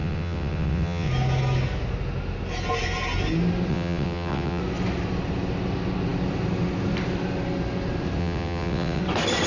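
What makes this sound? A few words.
hydraulic breaker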